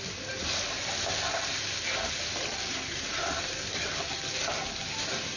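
Orzo and chopped vegetables sizzling steadily in olive oil in a frying pan, stirred with a wooden spoon that scrapes lightly now and then; the orzo is toasting as it soaks up the oil.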